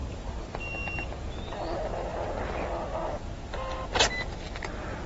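Handheld card payment terminal beeping once as a contactless debit payment goes through, then its receipt printer whirring as the paper slip feeds out. A few more short beeps and a sharp snap come about four seconds in.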